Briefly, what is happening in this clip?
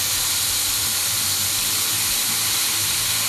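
Small handheld cut-off grinder with a thin abrasive wheel cutting through steel bar.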